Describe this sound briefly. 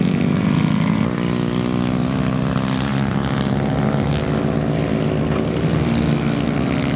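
Several racing kart engines running together on track, their pitches rising and falling as the karts accelerate and brake through the corners.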